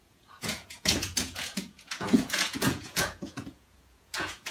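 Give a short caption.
Golden retriever puppy barking repeatedly in clusters of short, sharp barks.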